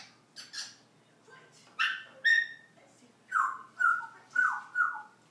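African grey parrot imitating a dog's barking: a run of short, high-pitched bark-like calls, the last four in quick succession, each falling in pitch.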